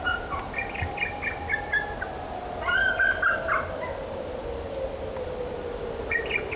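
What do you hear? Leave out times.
Bald eagles calling in bursts of quick, high, stuttering chattering and piping notes, over a steady tone that slowly rises and falls.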